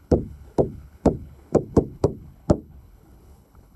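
Large painted frame drum struck in a steady, even beat of about two strikes a second, each stroke ringing deeply and fading before the next, with one lighter extra stroke about one and a half seconds in; the beat stops about two and a half seconds in.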